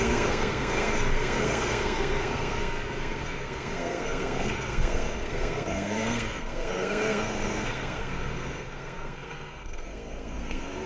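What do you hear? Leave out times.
Husaberg TE300 two-stroke dirt bike engine revving up and down as it is ridden, its pitch rising and falling repeatedly with the throttle, over rattling from the bike.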